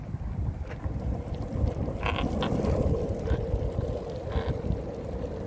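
Longboard wheels rolling over coarse asphalt, a steady rolling noise with wind buffeting the microphone, and a few light clicks from about the middle on.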